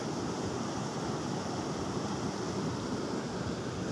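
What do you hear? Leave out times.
Fast, turbulent river water rushing below a waterfall as a loud, steady wash of noise.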